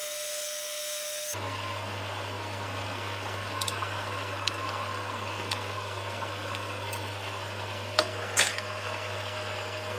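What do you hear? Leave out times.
Sieg C6 metal lathe running while its turning tool cuts an aluminium bolt knob, a steady machine sound.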